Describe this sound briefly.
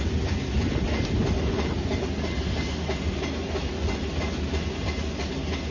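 A large sawmill fire burning.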